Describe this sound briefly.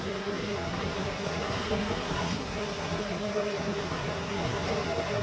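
A John Deere tractor and a Claas Jaguar 870 forage harvester running steadily together while corn silage is chopped and blown into a forage wagon. A loud steady engine hum with a steady whine above it.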